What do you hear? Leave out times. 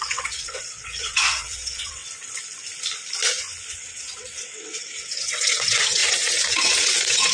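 Peanuts frying in hot oil in an aluminium pressure cooker, sizzling loudly as a steel spoon stirs them.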